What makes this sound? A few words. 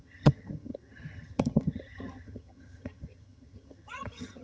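cry and knocks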